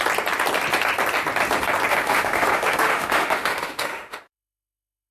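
Audience applauding, the clapping cut off suddenly about four seconds in.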